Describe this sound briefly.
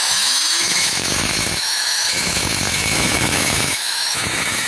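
Electric angle grinder with an abrasive disc cutting and grinding rusty square steel tubing, running loud and steady with a high grinding noise.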